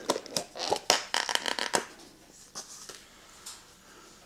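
A spoon scraping and tapping against a container as sour cream is scooped out: a quick run of sharp clicks and scrapes over about two seconds, then only faint handling.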